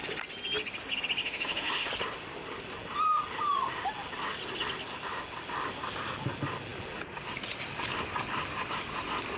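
Bernese mountain dog puppies giving short, squeaky whimpers, loudest about three and a half seconds in, with a single sharp click about half a second in.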